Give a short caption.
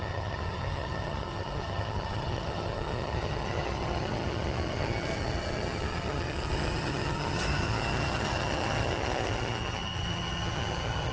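Nohab-built, GM-engined DSB class MZ diesel-electric locomotive approaching and passing, hauling three unpowered IC4 trainsets: a deep diesel engine drone growing steadily louder.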